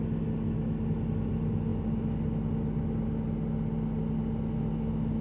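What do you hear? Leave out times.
Volvo tracked excavator's diesel engine running at a steady speed, a constant droning hum.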